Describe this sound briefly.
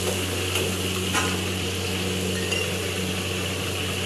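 Stir-frying at a gas wok burner: a steady low hum and hiss from the burner and kitchen, with a metal ladle clinking and scraping in a steel wok several times.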